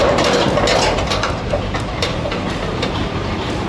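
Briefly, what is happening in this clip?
1965 International pickup driving slowly on its engine, with loose, irregular clattering and rattling from the truck over the running engine.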